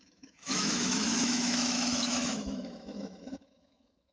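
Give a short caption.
Remote-control toy tank running in two loud spells.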